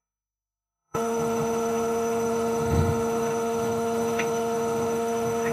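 Dead silence for about the first second, then a faint steady hum of several even tones, with a few faint ticks near the end.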